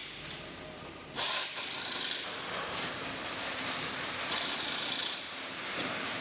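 Metal-workshop din as aluminium scaffold frame parts are handled and fitted, with tools and machinery running. It gets suddenly louder about one and a half seconds in.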